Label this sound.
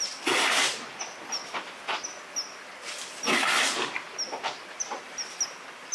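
animal calls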